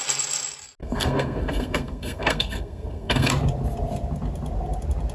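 Plastic Connect Four discs clattering as they drop out of the bottom of the grid onto a table, then a run of small clicks and clacks as the discs are picked up and handled, with a couple of louder clacks in the middle.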